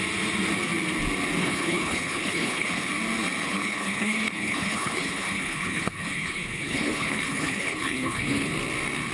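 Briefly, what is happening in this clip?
Motocross bike engine running hard at high revs, heard close up from a camera on the bike, with other dirt bikes racing alongside.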